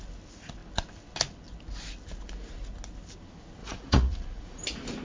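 Trading cards and packaging handled on a table: a few light taps and clicks, then a thump about four seconds in.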